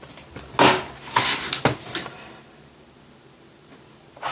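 A cardboard DVD case being opened out and laid on a wooden table: a sharp knock about a second in, then a second of cardboard scraping and clicking, and a brief scrape near the end.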